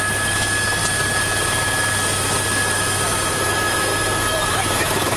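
Helicopter heard from inside its cabin: a steady, loud drone of engine and rotor with a high, steady whine over it.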